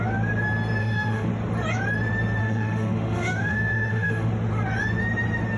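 A kitten meowing over and over, five high calls about a second and a half apart, played from a phone's speaker.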